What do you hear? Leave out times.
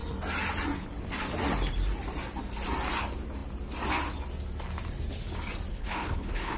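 A cow being milked by hand.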